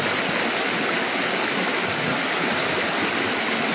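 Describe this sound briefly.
Small creek flowing over rocks.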